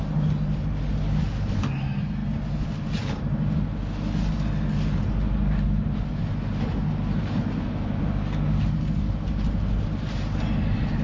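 Ship's engine machinery running with a steady low drone, with a few short knocks and rustles over it.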